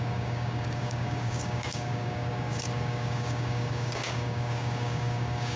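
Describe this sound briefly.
Steady electrical hum of running lab equipment.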